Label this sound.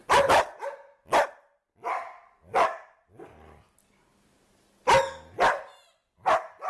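dog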